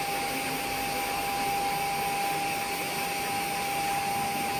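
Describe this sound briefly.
CNC router spindle running at steady speed with a high whine while its bit engraves a fibreboard sheet, the carving job resumed after a power failure.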